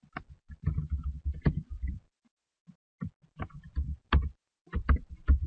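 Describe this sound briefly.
Typing on a computer keyboard: irregular keystrokes in quick runs, each a sharp click with a dull thud.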